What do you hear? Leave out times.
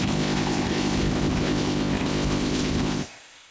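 A rocket-belt jetpack firing: a loud rush of rocket thrust with a deep rumble.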